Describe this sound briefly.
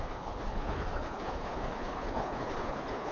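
Water pouring out of a dam's outlet tunnel and churning into the channel below, a steady rushing noise.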